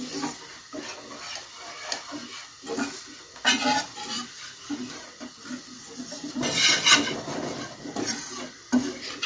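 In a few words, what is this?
utensil scraping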